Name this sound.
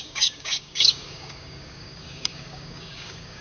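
monkey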